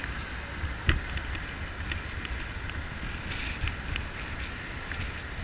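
Wind buffeting a bike-mounted GoPro's microphone while riding, over steady road-traffic noise from the adjacent highway. Sharp clicks and knocks from the bicycle and camera mount rattling over the cracked path cut through, the loudest a little under a second in and again near the end.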